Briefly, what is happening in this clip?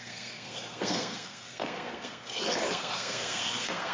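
Radio-controlled monster truck running on a concrete floor.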